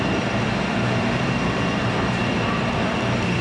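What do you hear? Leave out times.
Steady drone of factory-floor machinery: a dense, even noise with a constant low hum and a thin high tone running through it.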